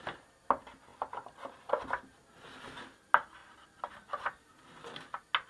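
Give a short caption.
Thin wooden bandsaw-cut pine trays knocked and slid together as they are nested into a stack: a run of light wooden clicks and taps.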